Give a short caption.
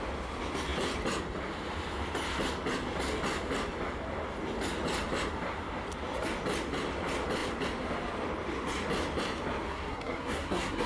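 A railway train passing close by, its wheels clicking in a steady clatter over rail joints.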